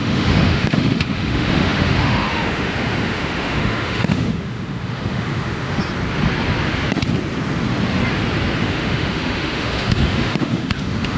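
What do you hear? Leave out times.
Aerial firework shells bursting.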